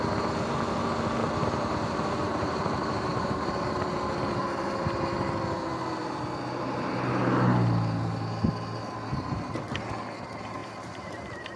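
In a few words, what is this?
electric dirt bike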